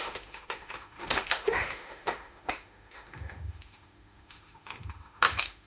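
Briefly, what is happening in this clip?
Clear plastic packaging tray crinkling and clicking as a small action figure is handled and worked out of it, in short irregular spells with a few sharper clicks.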